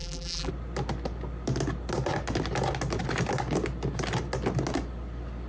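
A quick run of small plastic clicks as fingers press and snap the little hinged lids on the compartments of a plastic seed storage case.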